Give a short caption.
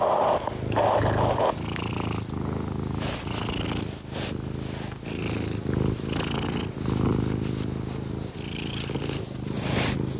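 Domestic tabby-and-white cat purring steadily while being stroked.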